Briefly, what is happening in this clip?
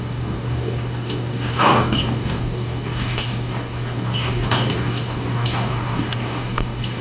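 An Australian Cattle Dog and a Boxer puppy play-fighting, growling in bouts.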